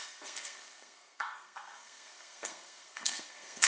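Irregular footsteps and knocks on a floor as someone moves about a small room, with two crisp knocks in the middle and a sharper, louder knock near the end.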